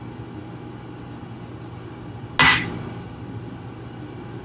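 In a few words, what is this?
drinking glass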